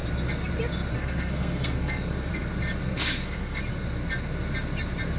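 Container lorry's diesel engine running at a steady low idle, heard from inside the cab, with scattered light clicks. About three seconds in there is a short sharp hiss of air from the air brakes.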